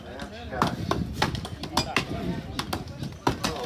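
Axes chopping into logs in an underhand wood chop: sharp wooden chops at an uneven rhythm from several choppers at once, some strokes loud and close, others fainter.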